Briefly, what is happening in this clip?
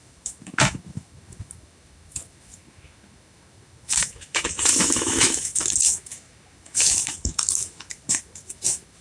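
Scattered close rustling and scuffling as a hand rubs a small dog's fur.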